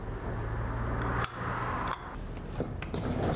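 Motorcycle carburettor float bowl being handled and fitted onto the carburettor body: rubbing and small sharp clicks of metal parts, the clicks coming mostly in the second half, over a steady low hum.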